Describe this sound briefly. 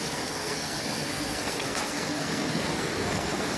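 Antique Carette tinplate hot-air (Stirling) engine running: a steady mechanical running noise with a few light clicks.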